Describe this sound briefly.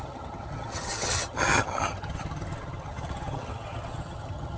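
Motorcycle engine running as the bike rolls slowly over a rough off-road track.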